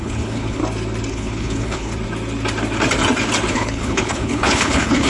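Mini excavator's diesel engine running steadily as the machine crawls off a flatbed truck, with clanking and scraping of steel tracks on the truck bed, loudest about three seconds in and again near the end.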